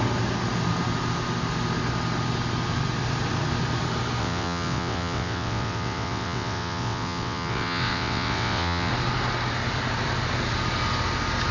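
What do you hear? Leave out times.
Goodman central air conditioner condenser unit running: a steady low compressor hum under the rushing air of its outdoor fan, with a faint steady whine.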